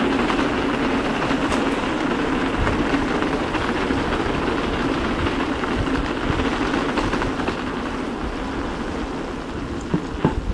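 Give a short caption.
Mountain bike rolling over stone cobbles.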